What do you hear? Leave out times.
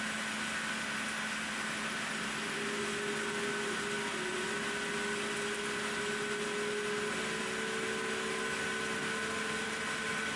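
Steady cabin noise inside an Airbus A380 taxiing on idling engines: an even hum with a constant low drone and a higher steady tone.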